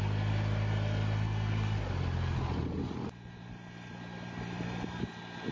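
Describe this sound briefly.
Ride-on rice transplanter's engine running close by, its pitch shifting a few times.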